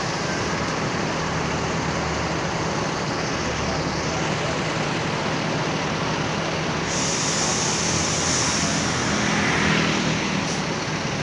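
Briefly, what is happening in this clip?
Heavy, slow road traffic: buses, cars and motorcycles running their engines close by as they crawl past.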